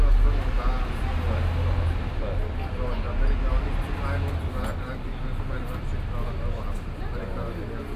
Berlin, Cafe Kotti - Cafe Kotti, balcony
outside on the balcony
Berlin, Deutschland, 9 October 2011